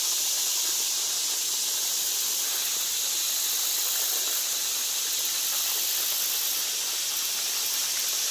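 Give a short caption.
Cicadas singing in the summer trees, a steady high-pitched chorus that holds without a break.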